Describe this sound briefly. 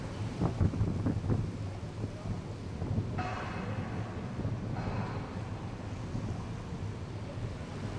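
Track bikes riding past on the wooden velodrome boards: a continuous rumbling whoosh of tyres on wood that swells as riders and a bunch go by, echoing in a large hall. Voices call out briefly a few times.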